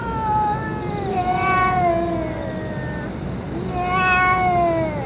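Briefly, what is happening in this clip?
Stray cats in a face-off.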